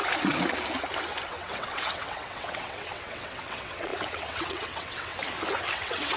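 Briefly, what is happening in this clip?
River water sloshing and swishing steadily as people wade through it waist-deep.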